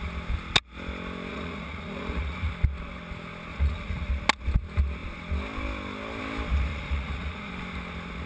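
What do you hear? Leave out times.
Dirt bike engine being ridden hard, its pitch climbing and dropping again and again as the throttle is worked, with wind buffeting the helmet-mounted microphone.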